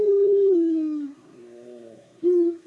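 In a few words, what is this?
dove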